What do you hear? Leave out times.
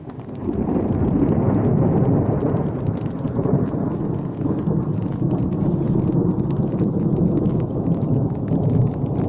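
Thunder rolling through steady rain.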